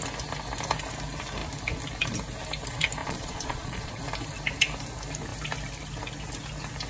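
Egg-battered tortilla halves frying in a pan of hot oil: a faint, steady sizzle with scattered small pops and clicks. Near the end, oil drips back into the pan as one piece is lifted out to drain.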